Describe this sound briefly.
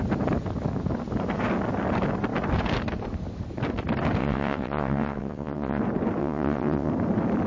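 Wind buffeting a phone microphone over the wash of surf breaking in the shallows, loud and gusty.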